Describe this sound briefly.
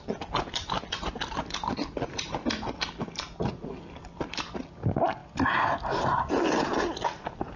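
Close-miked mouth sounds of a person eating spicy enoki mushrooms in chili sauce: many small wet clicks and crunches of chewing.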